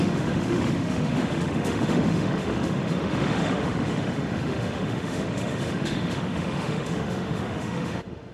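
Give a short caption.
Norfolk Southern covered hopper cars of a freight train rolling past close by: a steady rumble and clatter of steel wheels on the rails.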